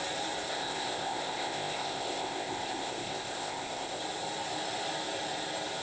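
Handheld gas torch burning with a steady hissing blue flame, held on a spoonful of bismuth chips to melt them.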